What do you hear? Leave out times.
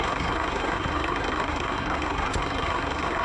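Insects chirring steadily.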